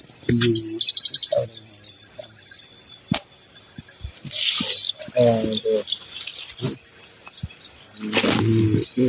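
Insects chirring steadily at a high pitch, with faint voices talking underneath.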